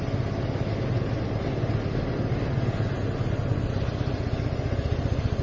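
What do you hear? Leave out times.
Engine-driven rice threshing machine running steadily, its small engine giving a fast, even pulse.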